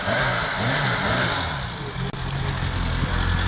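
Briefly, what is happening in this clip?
A car engine revving.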